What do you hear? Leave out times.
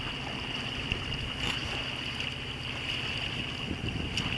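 Small sailboat's old Yanmar inboard diesel running steadily under way, a low, even drone.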